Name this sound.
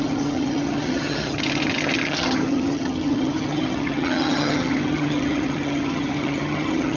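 fart prank device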